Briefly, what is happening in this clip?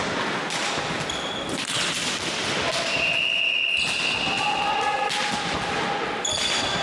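Volleyballs being hit and bouncing on a sports hall floor: repeated sharp thuds echoing in the large hall, with short high squeaks and calls among them.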